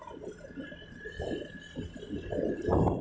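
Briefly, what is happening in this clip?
Wind buffeting the microphone of a moving motorbike.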